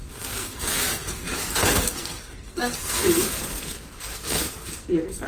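Clear plastic wrapping on a new mattress rustling and crinkling as it is handled, with a sharp click about one and a half seconds in and brief low voices.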